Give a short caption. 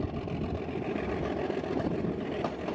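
Diesel locomotive hauling a passenger train, its engine running with wheels rumbling and clacking over the rails.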